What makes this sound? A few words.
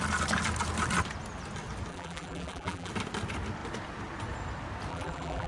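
river water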